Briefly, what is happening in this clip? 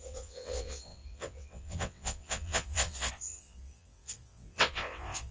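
Sharp mechanical clicks from hands working the handlebar mounting of a Snapper self-propelled walk-behind mower.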